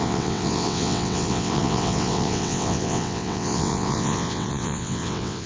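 Steady rushing hiss of a lit gas grill's burners, easing slightly near the end.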